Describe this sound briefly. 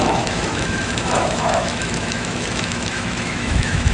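Steady low crackling hiss.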